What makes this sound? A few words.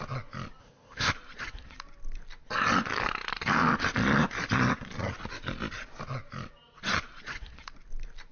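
dog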